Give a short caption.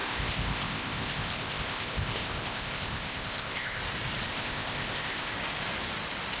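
Heavy rain pouring steadily onto surfaces, with low rumbles of thunder swelling up several times.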